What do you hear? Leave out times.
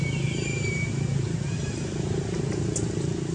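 Baby macaque's high, thin distress calls.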